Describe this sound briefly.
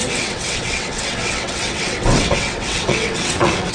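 Steel knife blade being hand-sanded with abrasive paper in quick back-and-forth strokes, a rhythmic rasping rub.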